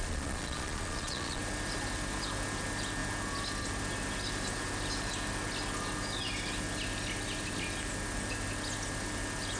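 Scattered short bird chirps over a steady hum and tape hiss.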